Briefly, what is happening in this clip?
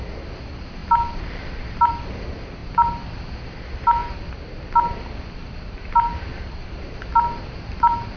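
Nokia 3806 key-press tones: short, separate beeps, one per key press as the menu is scrolled, at an uneven pace and sometimes two in quick succession.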